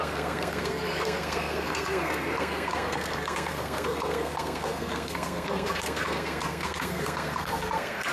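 Horses' hooves clip-clopping on hard ground, many sharp strikes, with people's voices around them. A steady low hum runs beneath and cuts off suddenly near the end.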